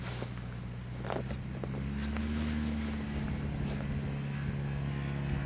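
Morane-Saulnier Rallye 100 light aircraft's piston engine and propeller running. About two seconds in, the engine note rises and gets a little louder as power comes up for the takeoff run.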